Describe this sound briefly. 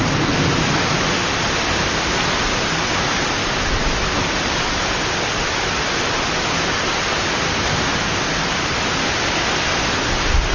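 Torrential rain pouring down, a dense, steady hiss.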